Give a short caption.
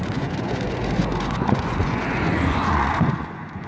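Distant fireworks popping and banging at irregular intervals, with cars passing on the street.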